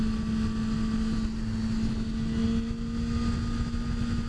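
2008 Kawasaki Ninja ZX-6R inline-four engine running steadily at highway cruising speed, its pitch edging up slightly about halfway through, over a constant low rumble of wind on the rider's microphone.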